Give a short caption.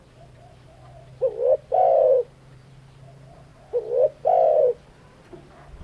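Spotted dove (tekukur) cooing.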